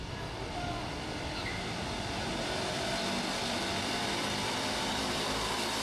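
Small motorcycle engine pulling a cargo trailer, running and growing louder as it approaches and passes close by, then fading near the end, over steady street traffic noise.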